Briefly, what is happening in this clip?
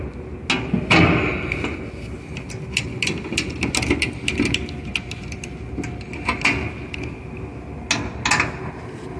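Folding hex key turning and tightening a screw in a Yale pallet truck's steel side cover: a run of small metallic clicks and ticks.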